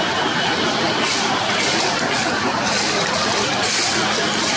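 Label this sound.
animal call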